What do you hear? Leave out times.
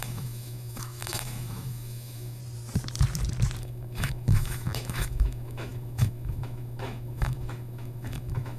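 Thick tan slime being stretched and kneaded by hand, giving irregular crackling, tearing and sticky popping.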